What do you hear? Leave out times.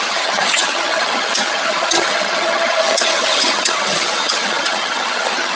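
Scattered light clicks and taps of kitchen utensils being handled at a mixing bowl, irregular and faint.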